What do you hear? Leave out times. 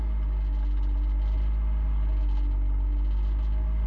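Peugeot 208 R2B rally car's engine idling steadily, heard from inside the car.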